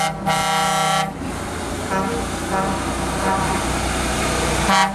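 Heavy truck horn sounding a long blast of about a second at the start and a shorter blast near the end. Between the blasts the diesel engine of an approaching heavy truck runs, its low rumble growing as the truck draws near.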